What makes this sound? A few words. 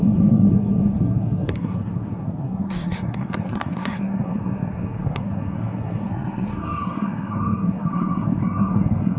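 tow truck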